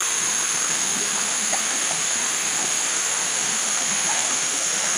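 Steady outdoor background hiss with a constant high-pitched tone running through it, after the sound drops out for an instant at the very start.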